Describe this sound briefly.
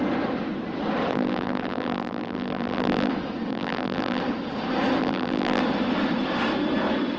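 Boeing C-17 Globemaster III's four turbofan engines droning steadily as the jet flies overhead.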